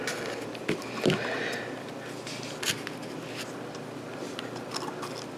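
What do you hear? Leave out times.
Small clicks and scrapes of a plastic drone arm and its wiring being handled and picked at with a small hand tool.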